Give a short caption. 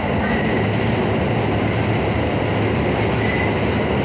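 JR 221 series electric train running at reduced speed under a typhoon slow order, heard from inside the carriage: a steady rumble of wheels on rails that slowly grows louder, with faint short squeals now and then.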